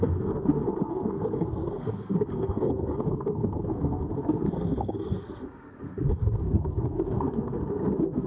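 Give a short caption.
Underwater sound of a scuba diver breathing through a regulator: long runs of low, gurgling exhaled bubbles, broken by short lulls, with brief faint hisses of inhalation between breaths.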